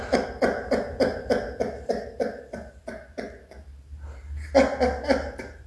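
A man laughing hard: a long run of ha-ha pulses, about three a second, that fade out about three and a half seconds in, then two more bursts of laughter near the end.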